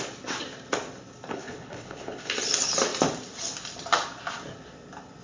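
Tape measure being handled and laid across a paper template on plywood: a few light clicks and taps, with a brief scraping rustle about halfway through.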